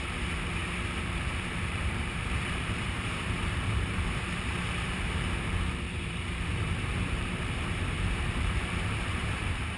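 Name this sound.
jet ski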